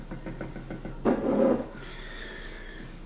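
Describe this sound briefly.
Tabletop handling sounds: a ceramic bowl is set down on its plate.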